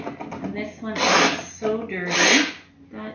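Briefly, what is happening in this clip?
Cordless drill-driver running in five short bursts, backing screws out of an old wooden table base.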